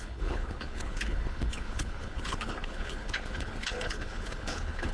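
Small wrench working the threaded end fitting of a new clutch cable: a run of irregular, sharp metal clicks over a steady low rumble.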